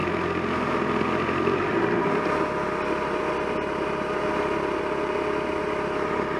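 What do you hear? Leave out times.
Touring motorcycle engine running at low speed as the bike rolls slowly over gravel.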